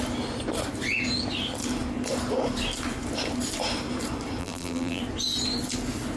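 Close-up mouth sounds of someone eating rice by hand: chewing, wet lip smacks and small clicks, scattered irregularly. A low steady hum runs underneath.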